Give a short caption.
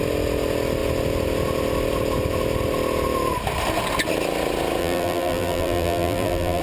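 Kart engine running hard under load on a lap.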